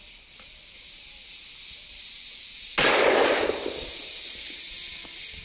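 A single shot from a sawn-off CBC 28-gauge shotgun loaded with a factory birdshot shell, fired about three seconds in. The sharp report dies away over about a second.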